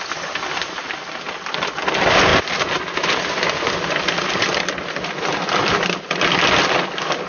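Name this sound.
plastic sheet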